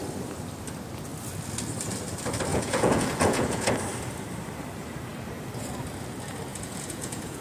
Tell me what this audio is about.
Sound effects > Natural elements and explosions
Skywalk bridge at Sequoia Park Zoo in Eureka, California, creaking, closer... and farther... and farther.